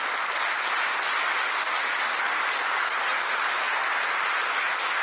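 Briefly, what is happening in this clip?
Audience applauding.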